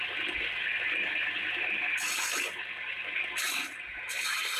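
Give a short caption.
Wood lathe spinning a long wooden cylinder while a hand-held tool cuts it: a steady hissing rasp over a low electric-motor hum.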